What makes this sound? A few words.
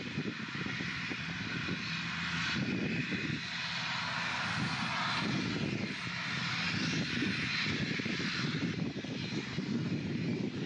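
turboprop engine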